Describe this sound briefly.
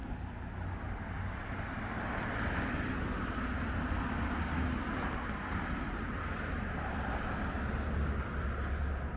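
Road traffic at a city intersection: a steady hum of traffic.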